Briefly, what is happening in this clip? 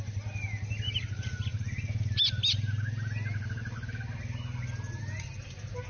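Greater green leafbird (cucak ijo) calling in a worked-up state, which its keeper calls 'emosi' after a contest.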